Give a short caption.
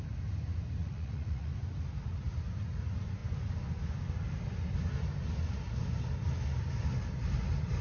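Florida East Coast Railway intermodal freight train rolling past.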